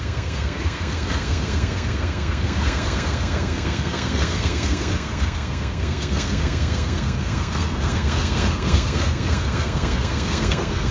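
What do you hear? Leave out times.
Freight train cars rolling past at close range: a steady low rumble of steel wheels on rail with repeated wheel clacks over rail joints.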